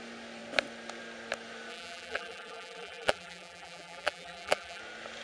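Electric motor and propeller of a HobbyKing Yak 54 RC plane droning steadily in flight, with a string of about eight sharp, irregularly spaced clicks; the fliers wonder whether that noise is the prop.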